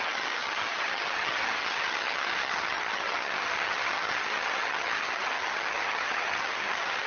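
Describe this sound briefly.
Large audience applauding.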